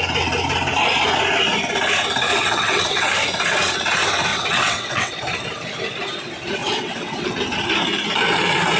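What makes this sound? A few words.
tractor engine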